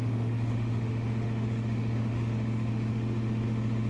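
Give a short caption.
A 1980 Chevrolet 454 big-block V8 idles steadily, warming up after a frigid cold start, heard from beside the tailpipe.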